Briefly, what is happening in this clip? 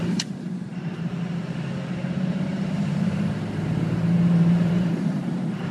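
High-output 5.9-litre Cummins turbo-diesel inline-six heard from inside the cab while the truck drives at about 2,000 rpm.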